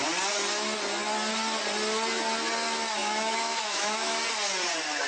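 Chainsaw engine revving up sharply and held at a steady high pitch, then winding down over the last second or so.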